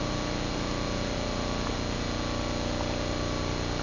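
Steady background hum and hiss with several fixed tones and no events: the recording's noise floor in a pause between speech.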